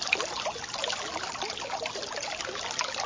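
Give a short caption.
Brook babbling: a steady, dense run of small gurgles and trickles of flowing water.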